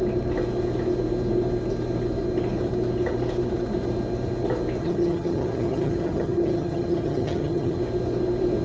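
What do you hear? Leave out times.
Room tone: a steady low electrical hum with a few faint scattered clicks.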